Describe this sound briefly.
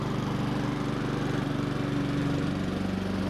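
Honda HRR216 walk-behind lawn mower running steadily while being pushed through grass. The low engine note shifts slightly as the cutting load changes.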